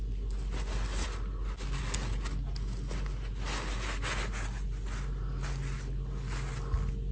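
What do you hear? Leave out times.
Fabric rustling and scraping against a plastic fashion doll as its dress is pulled off by hand, in irregular bursts over a steady low hum.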